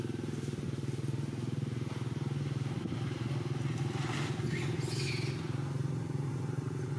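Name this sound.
engine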